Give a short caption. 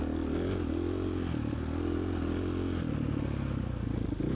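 Dirt bike engine running on a rocky trail, its note rising and falling again and again as the throttle is worked on and off.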